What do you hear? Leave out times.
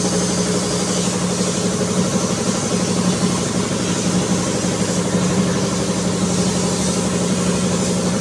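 A steady machine hum with a constant high hiss, unchanging throughout.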